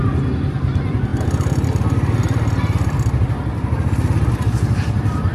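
Outdoor night-market ambience: a steady low rumble with faint voices in the background.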